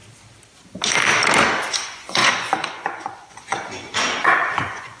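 Small timber spacers being slotted and pressed by hand into the groove of a wooden handrail and base rail: a run of sharp wooden clicks and knocks in several small clusters, starting about a second in.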